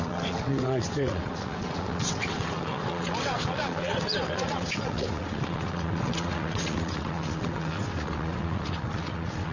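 Basketball being dribbled on an outdoor court, with scattered sharp bounces and players' running footsteps, over a steady low hum.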